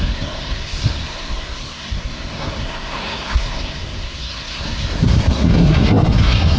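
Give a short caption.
Compressed-air paint spray gun with a paint cup, hissing steadily as it sprays, with a low rumble underneath.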